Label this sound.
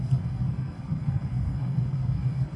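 soap carving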